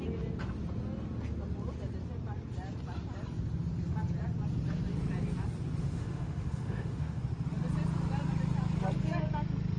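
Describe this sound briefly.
Roadside market bustle: people talking and bargaining at a street stall over a steady rumble of passing road traffic and motorbikes.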